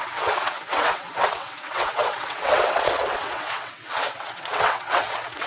Walking Raincoat Cloth Layer
This is a Foley raincoat layer for matching footsteps.
During the first half of this file, Character walks at medium speed then accelerates slightly and his walking becomes a bit unstable. There's a bit of performed breathing at the end.
Sennheiser 416 into Neve Portico preamp, Reaper.
raincoat, layer, foley, cloth, footsteps, recording